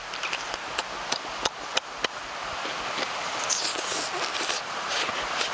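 A person eating cooked snail meat: wet chewing and lip-smacking with many sharp, irregular mouth clicks, and a brighter hissing stretch about three and a half seconds in.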